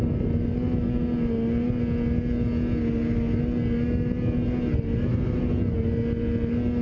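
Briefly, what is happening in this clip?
Snowmobile engine running at a steady pitch that wavers slightly, over a constant rushing noise.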